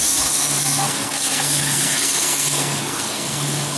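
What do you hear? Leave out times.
Industrial peanut frying line machinery running.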